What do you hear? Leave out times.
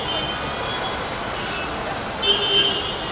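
Street traffic with short, high-pitched vehicle horn blasts.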